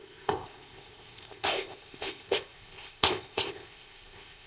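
Steel ladle scraping and knocking against a stainless steel pot as a thick onion and chilli masala is stirred: about seven irregular strokes, the loudest a little past three seconds in. A faint sizzle of the masala frying in oil runs underneath.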